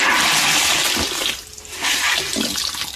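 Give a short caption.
Soaked porous sponges squeezed by hand over a stainless steel bowl of liquid: repeated wet squelching and liquid pouring and splashing into the bowl.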